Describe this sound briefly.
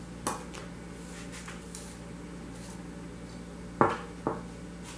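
A few light clacks of paintbrushes and small hard objects being picked up and set down on a granite worktop and glass bottle.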